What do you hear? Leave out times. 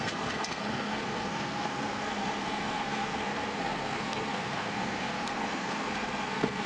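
LAV III armoured vehicle's diesel engine and drivetrain running steadily under way, heard from inside the hull as a loud, even drone with a steady hum.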